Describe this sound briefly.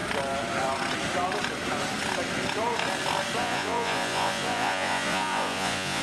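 A pack of small two-stroke moped engines revving together at a mass race start. Many whines rise and fall over one another.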